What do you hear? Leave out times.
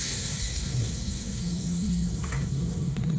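A dark fizzy drink in a plastic cup.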